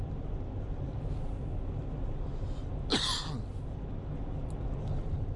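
Steady low engine and road rumble heard from inside the cab of a Fiat Ducato van on the move, with one short cough-like burst about three seconds in.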